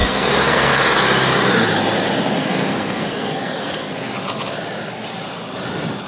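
An SUV overtaking and pulling away up a steep road: its engine and tyre noise is loudest about half a second in, then fades steadily as it moves off ahead.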